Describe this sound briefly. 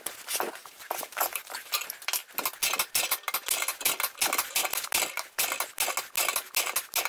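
Steel bench vise being worked to clamp small hardened rebar slivers: rapid metallic clicking and rattling of the handle and jaws.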